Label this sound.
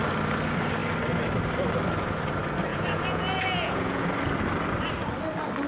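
engine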